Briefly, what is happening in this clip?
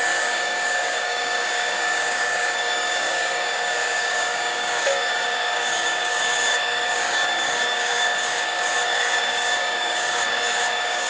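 Electric bench belt grinder running with a steady motor whine, while a new metal bushing is held against its abrasive belt. A rasping grind starts and stops repeatedly as the bushing's outside is taken down to fit its housing by hand.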